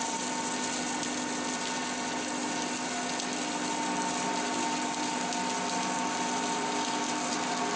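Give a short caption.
Automatic pipe welding station welding a carbon steel pipe: a steady hiss with faint hums that come and go.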